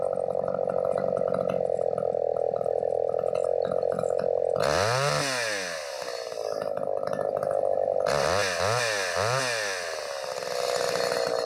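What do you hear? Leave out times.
Homelite XL123 two-stroke chainsaw running steadily at high revs.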